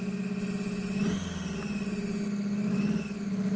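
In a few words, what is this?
snowcat engine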